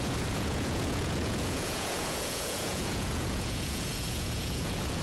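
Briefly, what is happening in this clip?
A model rocket's motor burning, heard from a camera riding on the rocket.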